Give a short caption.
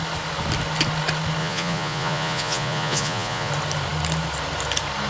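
Plastic bag crinkling and a small cardboard box being handled and opened, with many short sharp clicks, over a steady low hum.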